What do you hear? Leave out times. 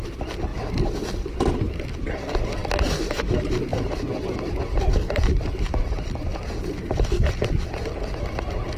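Wind rumbling on the microphone and water washing against a small boat's hull, with scattered sharp knocks.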